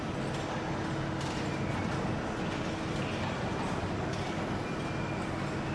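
Machinery on a cathode ray tube production line running steadily: a constant loud hiss with a low hum underneath, and a couple of light clicks about one and a half seconds in.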